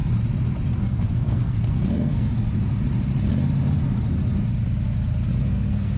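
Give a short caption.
Car engine idling, a low, steady drone that does not rise or fall, with two brief sharp clicks.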